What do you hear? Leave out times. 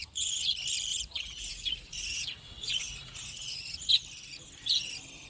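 A colony of budgerigars chattering: many rapid, high chirps and warbles overlapping without a break.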